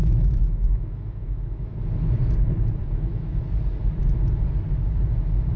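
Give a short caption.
Steady road noise inside a moving car's cabin: a low rumble of engine and tyres on wet pavement, swelling louder a few times.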